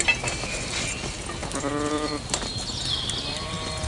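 A farm animal bleating once: a single drawn-out call about two seconds in, with a couple of faint knocks around it.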